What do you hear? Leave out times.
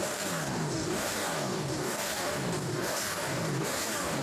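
Ducati Desmosedici MotoGP racing V4 engine being revved over and over.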